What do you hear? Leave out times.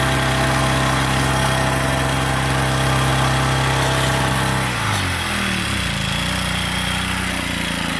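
Troy-Bilt TB516EC lawn edger's small four-stroke engine running steadily at high throttle.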